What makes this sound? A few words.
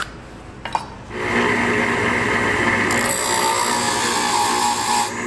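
hammer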